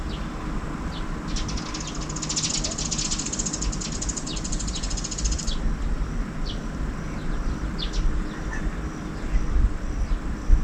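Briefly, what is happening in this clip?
Wetland ambience of birds and insects.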